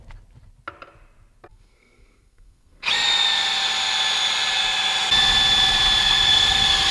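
Cordless drill spinning the engine's oil pump through a socket, a steady whine starting about two and a half seconds in and growing a little louder halfway through: the oil system being primed before the first start. A few light clicks come before it.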